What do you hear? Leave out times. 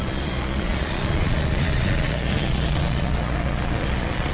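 Mixed city road traffic.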